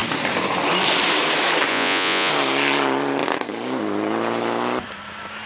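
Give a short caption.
Rally cars running flat out on a gravel stage, engines revving hard with pitch climbing and dropping through quick gear changes as each car passes.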